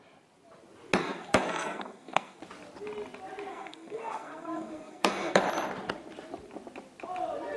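Hand-pressed brogue perforating punch, three hole-punch tubes welded together, cutting through leather on a work table: sharp clicks with short crunchy scrapes, in two bursts about four seconds apart.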